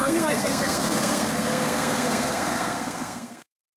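A 1972 Volkswagen bus's air-cooled flat-four engine running as the van approaches, with people's voices calling out over it. The sound fades out to silence near the end.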